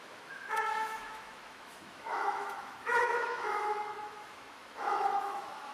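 A dog barking in four drawn-out, even-pitched calls, the first about half a second in and the last near the end.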